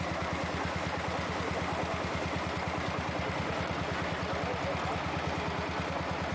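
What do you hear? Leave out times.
Tractor engine running steadily under load, driving a Breloux threshing machine by flat belt, with the thresher's rumble and rattle mixed in. A fast even engine beat sits low under a dense, steady mechanical din.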